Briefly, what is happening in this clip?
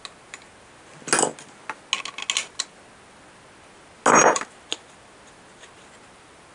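Handheld metal eyelet-setting pliers being worked open and shut, giving scattered metallic clicks and clinks; the pivot has just been reassembled with its nut left a little stiff.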